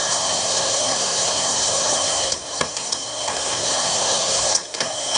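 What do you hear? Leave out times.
Vertical milling machine spindle running slowly with a 1-inch cutter, its motor whining.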